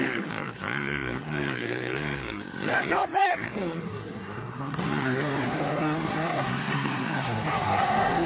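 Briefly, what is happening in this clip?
Dirt bike engine revving hard under load, its pitch repeatedly climbing and falling away as the rider fights up a muddy slope.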